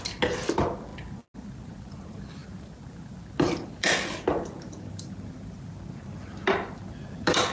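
A few light knocks and clinks in small clusters, like tableware being handled against a plate: three near the start, three about halfway, one more and then two close together near the end.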